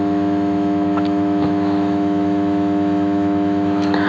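A steady hum made of several even, unchanging pitches, with two faint ticks a little over a second in.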